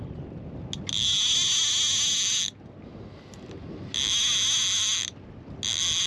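Multiplier fishing reel's ratchet buzzing loudly in three long bursts as line is wound in on a hooked fish, over wind and water noise.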